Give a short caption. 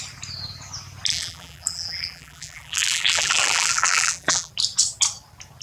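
Infant macaque suckling at its mother's nipple: faint, irregular wet clicks and smacks.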